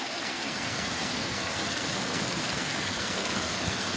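Paddlewheel aerator churning the pond surface: a steady splashing hiss of thrown water that grows a little louder.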